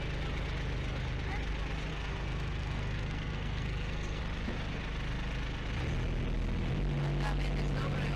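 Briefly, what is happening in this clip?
A small boat's engine running steadily.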